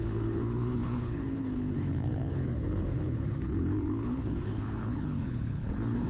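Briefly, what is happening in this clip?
Supermoto motorcycle engine heard onboard at race pace, its pitch rising and dropping again and again as it accelerates, shifts gear and backs off through the corners.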